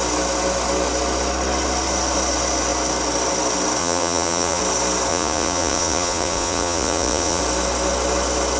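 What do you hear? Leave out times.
Diamond Laser Speedster XL wet band saw running steadily, its diamond blade grinding through a thick cut-glass ashtray with water fed onto the cut.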